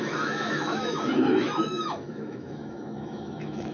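A young child's high-pitched squealing, a few short rising-and-falling cries in the first two seconds, then quieter room sound with a steady low hum.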